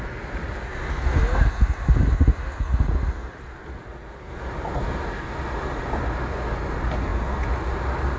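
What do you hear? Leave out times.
Steady road and tyre noise inside a car moving at highway speed.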